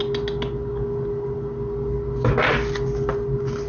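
Oracle cards being handled and shuffled: a run of light clicks, then a short, louder shuffle about two and a half seconds in. A steady faint hum runs underneath.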